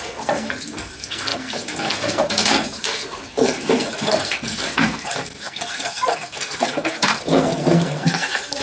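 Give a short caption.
Tap water running into a ceramic bathroom washbasin while plastic items are scrubbed and rinsed under it, with frequent light knocks and clatter of plastic against the basin.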